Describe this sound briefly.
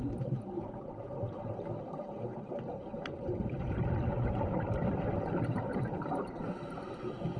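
Scuba regulator breathing, heard underwater through the camera housing.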